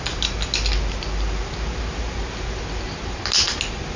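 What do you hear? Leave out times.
Small plastic Lego hinge and clip pieces clicking as they are pressed together by hand: scattered single sharp clicks.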